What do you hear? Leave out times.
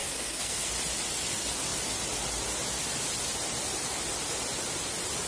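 Small waterfall spilling over a stone wall into a river: a steady rush of falling water.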